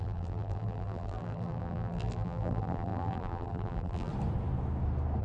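Steady low rumble of road traffic on the bridge overhead, with a few faint clicks.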